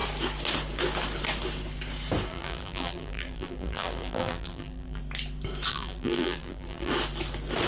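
Close crunching and chewing of folded tortilla crisps in the mouth: an irregular run of sharp, crisp cracks, really crunchy.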